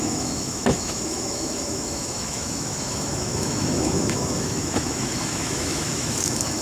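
A cloth towel rubbing and wiping rainwater off a folding tabletop, with one sharp knock about half a second in. A steady high insect chorus, crickets, runs underneath.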